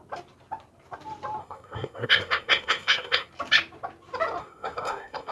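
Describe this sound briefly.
Kandahari chukar partridge (a male) calling.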